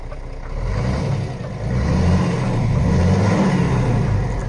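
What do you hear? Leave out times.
Scania S500's 13-litre inline-six diesel, heard from inside the cab, revved with the truck standing still.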